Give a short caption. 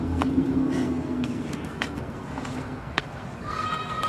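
Indistinct voices in the background over a low steady hum.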